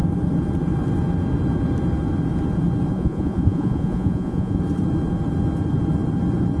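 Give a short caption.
Steady jet cabin noise inside a Boeing 747SP descending with its trailing-edge flaps extended. It is an even, deep rumble of engines and airflow, with a faint steady whine above it.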